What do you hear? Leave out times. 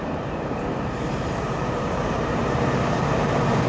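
Locomotive-hauled passenger train approaching and passing at speed.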